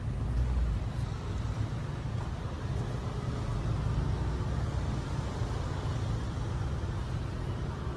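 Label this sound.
traffic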